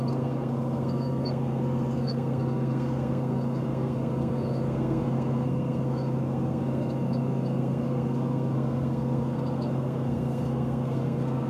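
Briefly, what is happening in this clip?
Scania R450 truck's 13-litre straight-six diesel running at a steady cruise, heard from inside the cab as a steady low hum.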